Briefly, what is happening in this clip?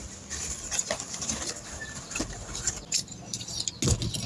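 Banana leaf rustling and crinkling as it is rolled and folded into a cone by hand.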